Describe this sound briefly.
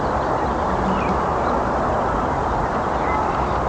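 Outdoor wetland ambience.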